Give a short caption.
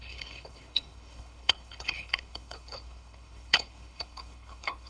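Cutlery clinking and scraping on china plates and wine glasses at a dinner table: irregular sharp clinks, sometimes several in quick succession, over a low steady hum.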